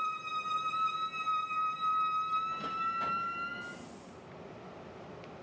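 Bilevel commuter coaches rolling past with a steady high-pitched metallic squeal from the running gear that rises slightly in pitch. Two sharp clacks of wheels over rail joints come about two and a half seconds in. The squeal cuts off about three and a half seconds in, leaving a quieter, even rumble.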